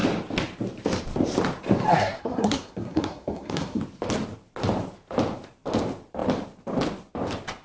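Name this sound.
footsteps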